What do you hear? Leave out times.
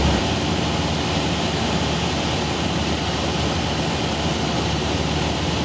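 Cessna 172's piston engine and propeller droning steadily, heard from inside the cockpit in flight.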